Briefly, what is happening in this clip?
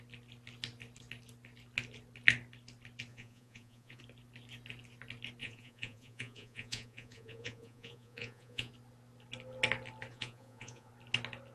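Cat eating from a food dish: a string of faint, irregular wet clicks and smacks of chewing and lapping, with a few louder clicks now and then, over a faint steady low hum.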